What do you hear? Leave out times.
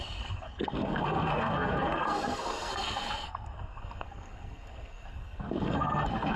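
Scuba diver's regulator breathing heard through an underwater camera.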